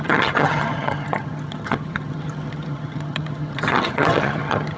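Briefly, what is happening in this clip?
Skateboard ollies on asphalt: sharp wooden knocks of the board's tail popping and the board landing.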